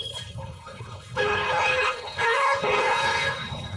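A vehicle horn honks: one blast of about two-thirds of a second, one and a half seconds in, then a longer run of honking about a second later. Low traffic rumble continues underneath.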